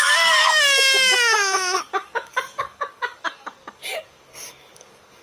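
A woman and a toddler squealing and laughing: a long high-pitched squeal for about two seconds, then a quick run of laughs, about five a second, that fades out around four seconds in.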